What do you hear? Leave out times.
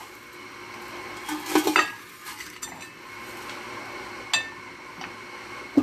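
Air fryer basket and cooked chicken tenders knocking against a ceramic plate as the tenders are tipped out: a few short clatters and scrapes.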